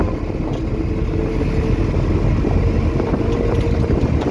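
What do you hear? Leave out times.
Steady road and engine rumble heard inside a moving van's passenger compartment, with a faint hum running under the noise.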